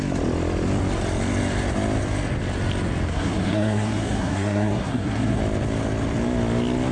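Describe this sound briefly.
Dirt bike engine being ridden hard, its pitch rising and falling over and over as the throttle is worked.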